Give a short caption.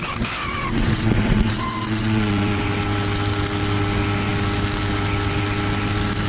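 Electric motor and propeller of an Easystar 2 RC model plane in flight, heard from the camera on board.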